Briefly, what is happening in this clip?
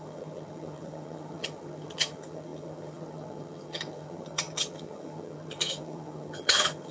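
Baitcasting reel and its small metal parts being handled: irregular sharp metallic clicks and clinks, some in quick pairs or clusters, over a steady low hum.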